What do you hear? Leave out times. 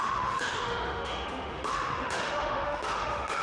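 Pickleball rally: paddles hitting the hollow plastic ball, about eight sharp pops in irregular succession, each ringing briefly and echoing around a large hall.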